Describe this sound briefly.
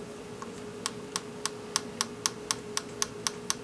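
Philips under-cabinet CD player clicking.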